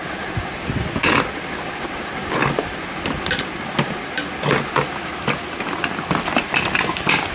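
Hard plastic hand-blender parts (motor body, jar, chopper bowl, whisk attachment) handled and set down: irregular clicks and light knocks. The sharpest knocks come about half a second in and near the end. The motor is not running.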